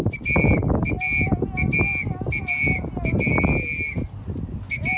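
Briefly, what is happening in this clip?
A whistle blown again and again at one steady high pitch, in about nine blasts: mostly short toots.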